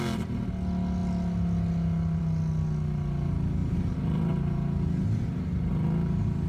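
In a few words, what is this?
vehicle engine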